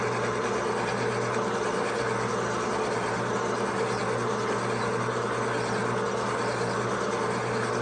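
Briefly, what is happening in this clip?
Sunnen honing machine running steadily, its stones grinding inside the bore of a Suzuki TS 125 two-stroke cylinder as the cylinder is stroked in and out over the rotating mandrel.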